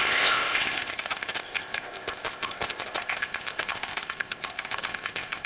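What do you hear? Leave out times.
Hand ratchet wrench clicking rapidly in runs as a fastener is turned.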